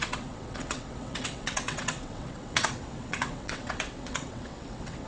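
Typing on a computer keyboard: short runs of keystrokes with brief pauses between them, one keystroke louder than the rest about halfway through.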